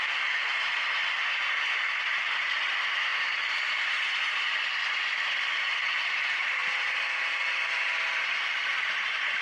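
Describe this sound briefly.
HO scale Alco RS-11 model locomotive running on the layout track: a steady whirring rattle of its gears and wheels, mixed with the diesel engine sound from its TCS WOW Sound decoder speaker.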